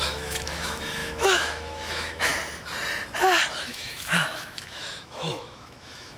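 A man gasping for breath, out of breath from running: a sharp gasp with a falling pitch about once a second.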